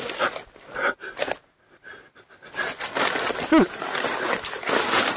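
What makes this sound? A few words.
person in brush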